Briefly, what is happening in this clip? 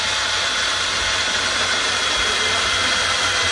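Cordless drill running under load, boring a hole through a fiberglass rocket airframe into a fin's fillet.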